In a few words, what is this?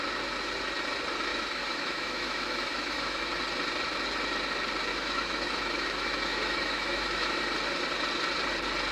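dough-cutting machine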